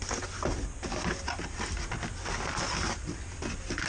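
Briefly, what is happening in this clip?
Shimano Deore 12-speed cassette being unpacked by hand: scattered clicks and light metallic rattles of the sprockets and plastic carrier, mixed with cardboard and paper packaging handled.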